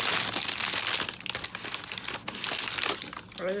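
Thin plastic bag crinkling loudly as it is handled and pulled up, in a dense run of crackles for about three seconds before it stops.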